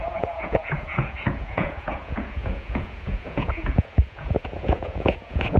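Quick, irregular knocks and thumps of running footsteps and a phone being jostled in the hand, with the hardest thump about five and a half seconds in. The last steps fall on wooden stairs.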